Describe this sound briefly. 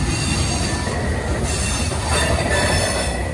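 Covered hopper cars of a freight grain train rolling past on steel rails: a steady low rumble of wheels on track.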